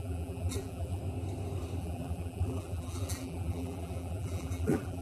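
Covered pan of popcorn kernels heating on the hob before any have popped: a steady low rumble with a few light clicks and taps against the metal pan and glass lid, a sharper one about five seconds in and the loudest just before the end.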